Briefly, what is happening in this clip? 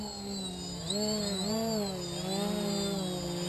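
SKY-Hero Little Spyder quadcopter's four Cobra 2217 950kv motors spinning 10x4.5 props in a low hover, a steady buzzing hum whose pitch wavers with the throttle corrections.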